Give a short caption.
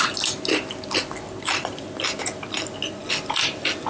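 Close-miked chewing of a mouthful of raw onion ring.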